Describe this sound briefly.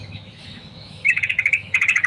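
Female yellow-vented bulbul (trucukan) calling to draw males.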